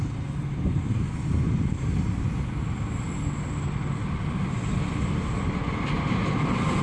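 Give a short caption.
Diesel-electric locomotive approaching with a low engine rumble that grows steadily louder.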